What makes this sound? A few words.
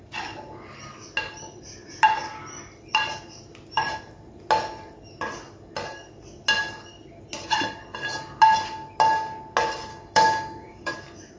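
spatula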